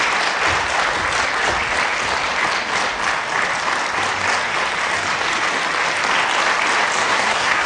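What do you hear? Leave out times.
Audience applauding steadily as performers walk on.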